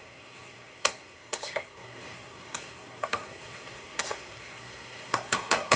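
A bean-sprout, cabbage and carrot filling sizzling in a wok as it is stir-fried, a utensil scraping and clacking against the pan every second or so, with a quick run of clacks near the end.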